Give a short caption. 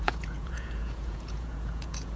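Close-up chewing and crunching of a salad of greens, cucumbers, carrots and croutons.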